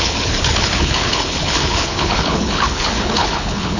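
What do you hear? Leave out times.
Small RC truck's tyres crunching and rattling over loose crushed gravel, a dense crackle of little stones. It fades as the truck drives away.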